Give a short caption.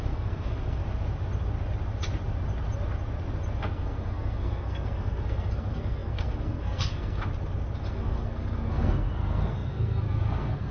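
Freightliner Classic XL semi truck heard from inside the cab on a wet road: steady tyre and road noise with a few sharp clicks.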